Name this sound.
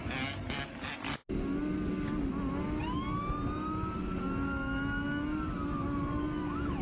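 police siren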